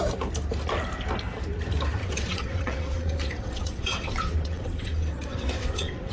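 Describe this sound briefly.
Water splashing in a steel bowl as a fish is washed and cleaned by hand.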